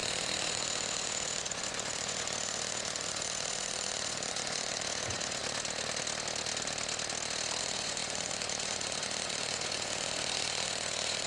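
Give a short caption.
Heavy diesel construction machinery running steadily, with excavator and truck engines blending into one dense, even noise.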